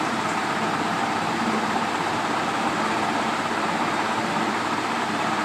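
Steady background room noise: a constant low hum and hiss, with no distinct strokes or knocks.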